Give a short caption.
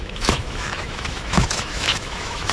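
Skis on climbing skins stepping uphill through snow.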